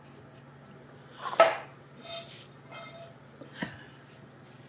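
Cookware clinks sharply against a glass baking dish about one and a half seconds in, with a short ring, followed by the dry crackle of buttered cornflakes being pressed down by hand and a lighter knock near the end.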